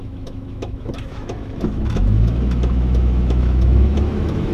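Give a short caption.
Renault Trafic van's 2165cc engine idling with a light, regular ticking, heard from inside the cab.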